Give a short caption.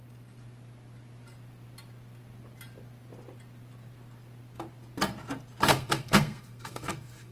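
Clicks and knocks from the plastic case of a Channel Master DVR+ being handled as its covers are pressed into line.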